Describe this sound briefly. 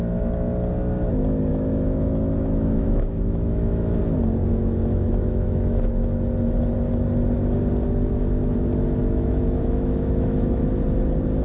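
V8 muscle car engine at full throttle at high speed, its pitch climbing slowly and dropping sharply at several upshifts.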